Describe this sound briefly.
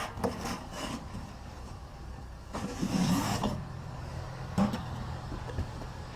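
A vehicle engine running steadily at idle, with scattered knocks and clattering bursts as scrap metal is handled and loaded.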